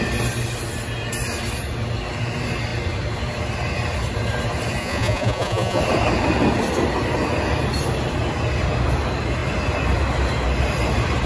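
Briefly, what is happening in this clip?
Intermodal freight train's well cars, loaded with double-stacked containers and truck trailers, rolling past: a steady low rumble of steel wheels on rail with faint high wheel squeal and occasional clicks over the rail joints.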